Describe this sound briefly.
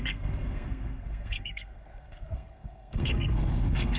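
Duckling peeping: short high peeps in quick groups of about three, repeated several times.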